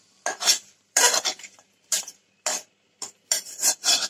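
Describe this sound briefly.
A metal spoon scraping cooked chicken out of a steel bowl into a pot of rice.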